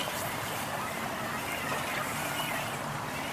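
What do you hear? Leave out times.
Water trickling and flowing steadily through a shallow rocky stream as an RC rock crawler wades through it, with a faint low hum that comes and goes.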